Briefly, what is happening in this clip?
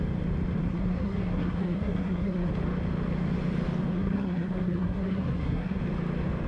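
A vehicle's engine running steadily while on the move, with wind buffeting the microphone.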